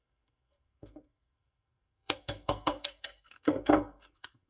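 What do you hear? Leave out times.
Hammer tapping a steel punch against the metal instruction plate on a steel 1-2-3 block.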